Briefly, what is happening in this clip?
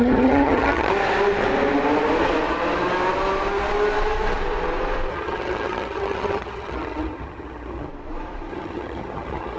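Car engine accelerating, heard from inside the cabin in a road tunnel.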